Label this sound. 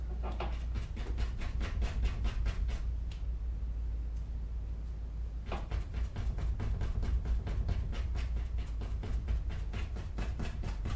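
paintbrush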